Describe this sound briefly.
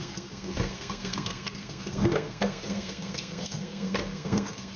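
Tap water running into a stainless steel sink over Brazilian pine nuts (pinhão) in a metal colander, with many small clicks and clatters as the hard-shelled seeds are rubbed and turned over by hand against the colander. A steady low hum sits underneath.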